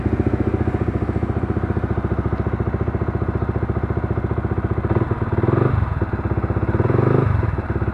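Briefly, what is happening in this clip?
Yamaha TFX150's single-cylinder four-stroke engine idling steadily through a gutted, modified exhaust.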